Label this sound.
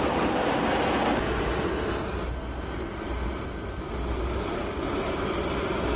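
torch flame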